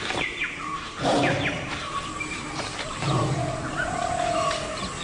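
Birds chirping, with a short loud burst of noise about a second in. From about halfway a tiger growls, low and rough.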